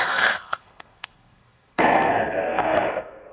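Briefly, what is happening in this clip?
Homemade miniature cannon for a ship model going off.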